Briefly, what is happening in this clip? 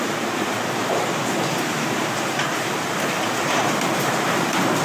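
Water rushing steadily through a watermill as the wheel and its wooden shaft make their first slow turns on a newly fitted gudgeon.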